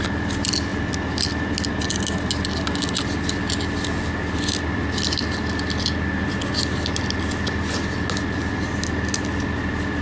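Handling noise of a kydex sheath holding a small stainless steel multitool being taken off its cardboard backing card and turned in the hand: irregular light clicks and taps, most of them in the first half, with one sharp click past the middle.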